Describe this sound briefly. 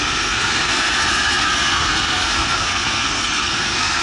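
A container freight train rolling past close by.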